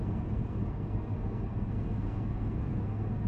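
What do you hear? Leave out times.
Car heard from inside the cabin. Its engine hum rises and falls in pitch as it pulls away and changes speed.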